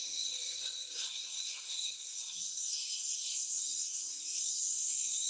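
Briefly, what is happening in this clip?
Rotary tool with an abrasive cut-off disc running at high speed, cutting through a brass wire coil wound on a steel rod to part it into rings.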